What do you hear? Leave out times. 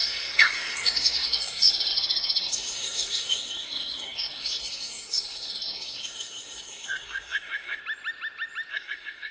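Several songbirds singing at once, with overlapping chirps, whistles and fast trills of repeated notes.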